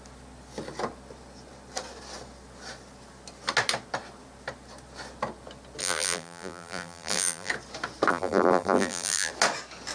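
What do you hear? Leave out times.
Irregular metallic clicks, clacks and light rattles of a Mossberg Maverick 88 pump shotgun's trigger assembly and receiver being handled as the trigger group is worked into place, its small parts slipping out of position.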